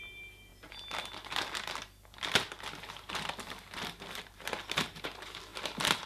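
Parcel packaging crinkling and rustling as it is pulled open by hand, in quick irregular crackles starting about a second in.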